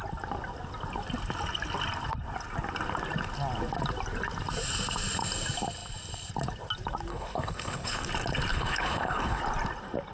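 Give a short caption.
Scuba diver breathing through a regulator underwater: bubbles gurgling and crackling, with a few hissing inhales.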